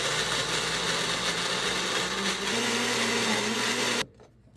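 Electric blender running, blending chopped okra with baking soda water. Its motor note steps up a little past halfway through, and it cuts off abruptly after about four seconds.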